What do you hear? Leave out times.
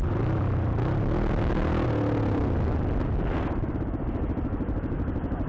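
Sport motorcycle engine running while being ridden, its note rising and falling, under heavy wind noise on the helmet microphone.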